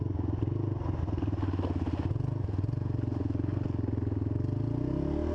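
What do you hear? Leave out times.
ATV engine running steadily under way.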